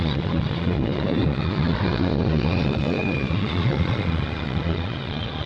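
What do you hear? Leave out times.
A steady low rumble of wind on the microphone mixed with a motorcycle engine running, heard while riding along a road.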